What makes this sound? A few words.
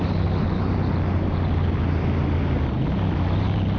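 motorcycle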